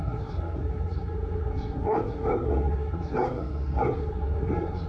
Maribor, Medvedova, Babica - friday morning lawnmovers
at exactly 10am on a friday morning in summer the neighborhood fills with the sounds of lawnmowers.
Maribor, Slovenia, 15 June 2012